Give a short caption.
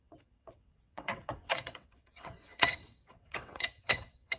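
Light metal clicks and clinks from a socket and a starter motor's end cap being handled against a vise, lined up to press in a new bushing.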